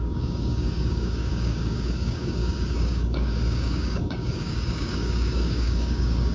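A long, slow inhalation through a DynaVap B vaporizer, freshly heated until ready, with a steady airy hiss of air being drawn through it. The draw breaks off briefly twice near the middle.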